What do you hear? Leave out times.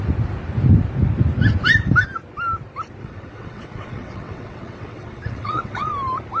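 Siberian husky puppies whining and yipping.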